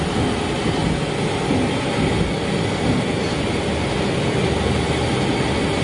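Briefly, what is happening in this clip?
Okuma 2SP-150HM twin-spindle CNC turning center running, a steady dense machine whir with several held motor tones.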